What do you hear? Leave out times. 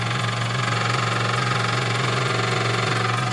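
Motor-driven grinding wheel on a lathe-mounted radius tool grinder, running with a steady hum while a small form tool is ground against it. The grinding hiss swells and fades several times as the tool is swept through its radius.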